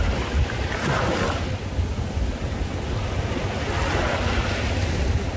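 Small sea waves washing in at the shoreline, swelling about half a second in and again around three and a half seconds in, over a low rumble of wind on the microphone.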